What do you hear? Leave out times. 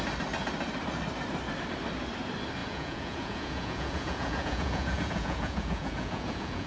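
Freight train of tank cars and gondolas rolling past close by.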